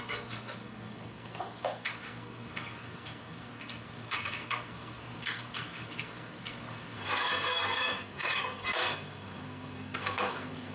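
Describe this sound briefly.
Long square steel tube clanking and rattling as it is laid onto a steel table and bandsaw vise.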